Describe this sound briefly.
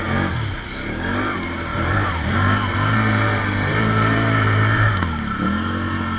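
ATV engine running under throttle, revving up and easing off again and again as the quad climbs and bounces along a rough trail.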